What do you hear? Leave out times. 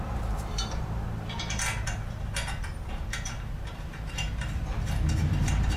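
Light, irregular clicks and taps of black steel bumper parts and a trim clip being handled and fitted together by hand, over a steady low hum.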